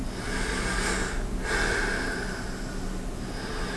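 A man breathing faintly but heavily through the nose: three long breaths in a row.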